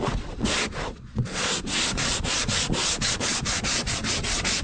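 180-grit sandpaper rubbed back and forth by hand over a fibreglass car bumper, about three strokes a second, with a short pause about a second in. This is fine sanding to take out the coarser 80-grit scratches.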